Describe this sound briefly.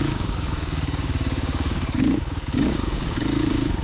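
Husqvarna FE 501's single-cylinder four-stroke engine being ridden on dirt trail, its pitch rising and falling with the throttle.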